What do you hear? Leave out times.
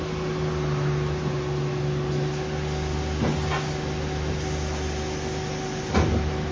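Euro 5 diesel engine of an Alexander Dennis Enviro200 bus, heard from inside the saloon as a steady drone with a constant hum. A few short knocks come through.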